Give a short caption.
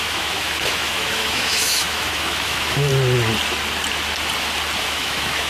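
Steady rush of a river flowing over rocks.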